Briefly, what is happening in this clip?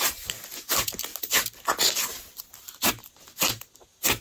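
Hands pressing, poking and folding thick pink slime, giving irregular crackles and sharp pops as trapped air bursts out, with a couple of short pauses.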